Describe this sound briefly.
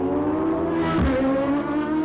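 Road-racing motorcycles at full throttle flat out past the roadside, engine pitch climbing through quick upshifts.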